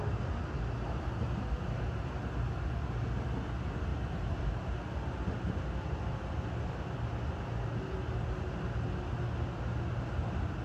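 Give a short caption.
Tobu Skytree Line commuter train running, heard from inside the carriage: a steady rumble of wheels on rail, with a faint motor whine that falls gently in pitch as the train slows.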